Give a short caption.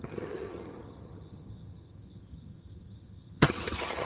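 Two sharp clicks as the Ruger American 9mm pistol is handled and readied.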